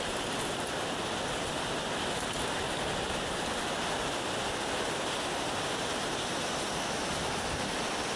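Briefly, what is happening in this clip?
Steady rushing noise of a mountain bike descending a rough dirt and gravel road: tyres rolling over gravel with wind over the camera microphone, and scattered small clicks and rattles.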